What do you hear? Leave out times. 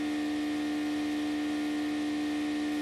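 Belt-driven circular sawmill running free with no cut: its power unit and spinning blade give a steady pitched drone.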